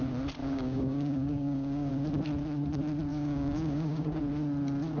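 Honeybees from a wild open comb buzzing right at the microphone: a steady droning hum that wavers slightly in pitch and breaks up near the end.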